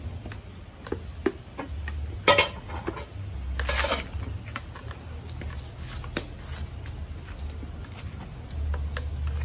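Cooking pots and utensils clattering: scattered light knocks, a sharp clank about two seconds in and a longer scraping rattle a second later, over a steady low rumble.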